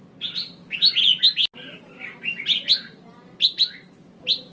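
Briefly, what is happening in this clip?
Female red-whiskered bulbul calling in quick bursts of short chirpy notes.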